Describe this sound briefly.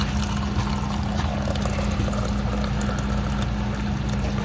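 Hot coffee poured from an enamelware coffee pot into an enamel camp mug.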